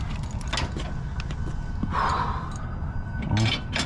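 Light metallic clinks and knocks, with a steady low rumble underneath.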